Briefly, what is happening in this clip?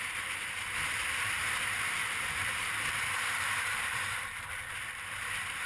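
Wind buffeting the microphone of a camera on a moving bicycle.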